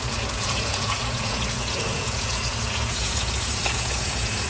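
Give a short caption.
Oil sizzling steadily under a whole crucian carp pan-frying in a wok, with scattered small crackles and a few sharper pops of spattering oil.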